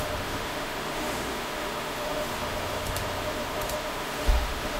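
A few faint computer mouse clicks over a steady low room hum, with two dull low thumps near the end.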